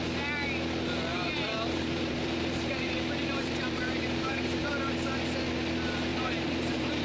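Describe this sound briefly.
Steady drone of a light plane's piston engine and propeller heard from inside the cabin, holding at an even pitch through the climb, with indistinct voices under it.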